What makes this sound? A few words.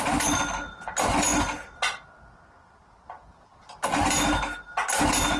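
small engine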